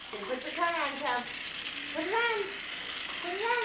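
A battery-powered toy car running along a flexible plastic race track, a steady high whir with fine rapid ticking, under several high-pitched calls from small children.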